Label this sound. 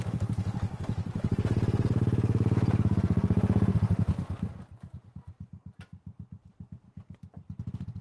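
motorcycle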